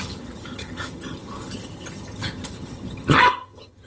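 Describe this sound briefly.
Golden retriever puppies playing and scuffling, with scattered high-pitched puppy squeaks and whines.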